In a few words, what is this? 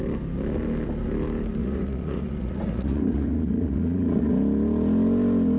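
ATV engine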